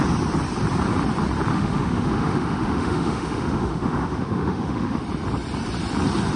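Small waves breaking and washing up a sandy beach, with wind buffeting the microphone in a steady low rumble.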